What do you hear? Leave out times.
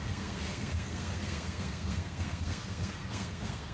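Two Union Pacific GE AC4400CW diesel freight locomotives approach and pass, growing louder.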